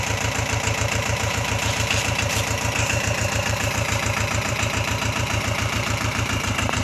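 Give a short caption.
Mahindra Jivo 245 DI tractor's two-cylinder diesel engine running with an even beat while pulling a tine cultivator through the soil.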